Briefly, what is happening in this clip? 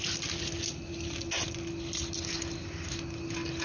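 Wet cast net being picked through by hand: scattered clicks and clinks of its lead sinkers and rustling mesh, over a steady low hum.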